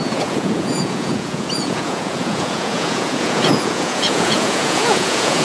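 Choppy sea waves washing and breaking into foam, with wind buffeting the microphone. A few short, high gull calls sound near the start, about 0.5 and 1.5 seconds in, and around 3.5 seconds in.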